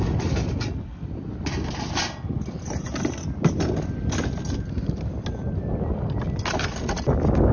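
Metal trays, a wire grill rack and utensils clattering and rattling as they are handled in a plastic storage box, over steady wind rumble on the microphone.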